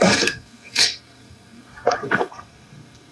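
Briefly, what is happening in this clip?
Scattered plastic clicks, taps and clatter of a toy locomotive's chassis, motor block and body shell being handled and pried at with a small screwdriver.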